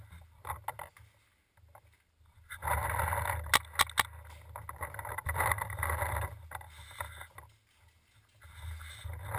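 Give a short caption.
Paintball markers firing in quick strings of sharp pops, in several bursts, over a rough rumbling noise that comes and goes.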